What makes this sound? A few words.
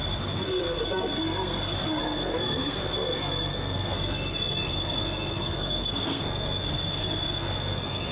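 subway train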